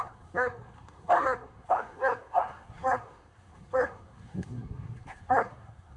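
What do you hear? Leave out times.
A dog barking over and over, short barks in quick irregular runs, about twenty in all.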